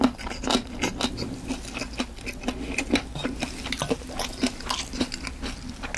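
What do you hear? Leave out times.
Close-miked chewing of stir-fried pork cartilage, with frequent sharp, irregular crunches as the gristle is bitten through, over a faint steady low hum.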